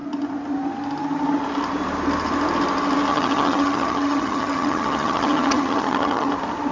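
Inmotion RS electric scooter's dual 2000 W hub motors spinning the wheels freely off the ground at full throttle in power stage four. The motor whine rises in pitch for about two seconds, holds high and steady over a lower hum, then begins to fall near the end as the wheel slows. A tiny vibration that the owner notices comes from a front tire whose bead is not seated centrally.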